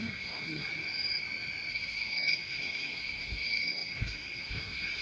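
Insects trilling steadily in the background: one constant high trill, with a second, higher trill coming and going in runs of about a second. A few soft low thumps in the second half.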